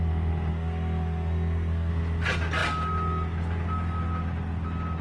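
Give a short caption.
An engine idling steadily with a low hum, broken by two sharp knocks.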